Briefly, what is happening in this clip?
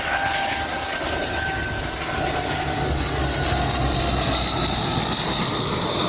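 Hawker Siddeley Andover C1's two Rolls-Royce Dart turboprop engines passing low overhead.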